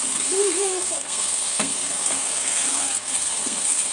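Boiled eggs and potatoes frying in oily masala in a pan, a steady sizzling hiss as they are stirred, with two light spatula knocks against the pan.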